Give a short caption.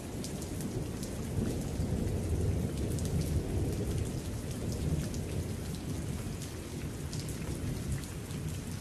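Heavy rain falling steadily, with a fine patter of drops over a continuous low rumble of thunder.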